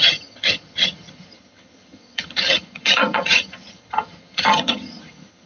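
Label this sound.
knife scraping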